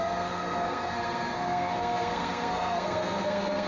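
A steady mechanical drone with a held whining tone that wavers and dips slightly in pitch about three seconds in.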